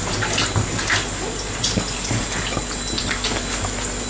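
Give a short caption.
Thin stream of water running from a kitchen tap into a stainless-steel sink, with faint irregular drips and splashes.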